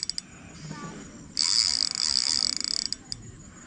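Spinning reel's drag buzzing in abrupt bursts as a hooked fish pulls line off the spool: a short burst cutting off just after the start, then a longer one from about one and a half to three seconds in.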